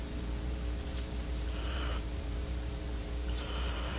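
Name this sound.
barn owl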